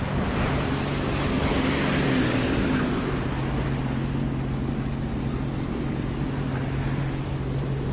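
Personal watercraft engine running steadily under way, with wind and rushing water noise; it swells slightly about two seconds in.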